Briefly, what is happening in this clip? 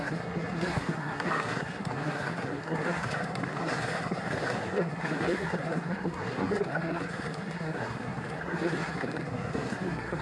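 Floodwater sloshing and churning steadily as a vehicle moves through a flooded street, with a constant low engine hum beneath.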